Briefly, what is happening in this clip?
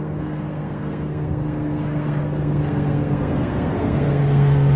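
Propeller aircraft engine drone passing over.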